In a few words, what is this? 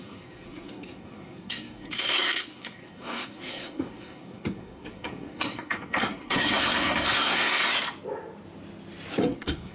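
impact driver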